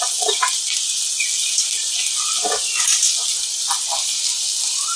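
Sweet corn kernels scooped by hand off a steel plate and dropped into a stainless steel pot: faint scattered ticks and light clicks, with one sharper click about three seconds in. Under them is a faint sizzle from the vegetables sautéing in butter.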